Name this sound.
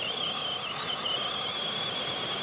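RC car motor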